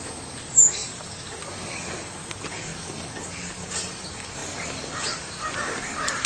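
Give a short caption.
Birds calling: several bursts of harsh, repeated calls.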